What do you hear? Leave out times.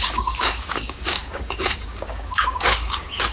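Close-miked chewing of crunchy green papaya salad (som tam), with many short, crisp crunches throughout.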